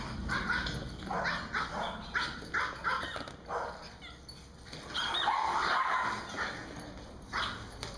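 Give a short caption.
Small dogs barking and yipping again and again, the barks coming in quick runs, with a couple of longer drawn-out yelps.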